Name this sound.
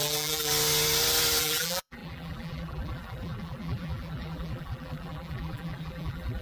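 chainsaw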